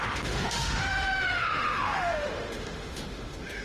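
A sharp impact about a second in, then a kendo fencer's long kiai shout whose pitch falls steadily over about two seconds.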